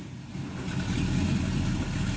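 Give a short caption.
A 1956 Chevrolet 210's engine idling steadily.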